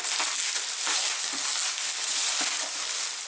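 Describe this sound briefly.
Plastic wrapping crinkling and rustling as a wrapped parcel is opened by hand.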